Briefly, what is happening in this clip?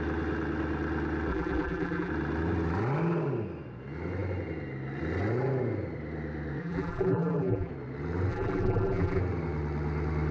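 Koenigsegg supercar's V8 engine, fired up a moment before, idling steadily in an underground car park.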